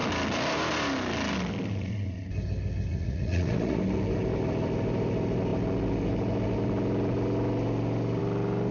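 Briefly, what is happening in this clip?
A 1986 Chevy Suburban's 454 big-block V8 running through 3-inch true dual exhaust with Flowmaster-style mufflers joined by a newly fitted H-pipe. It idles and is revved several times, each rev climbing and falling back to idle.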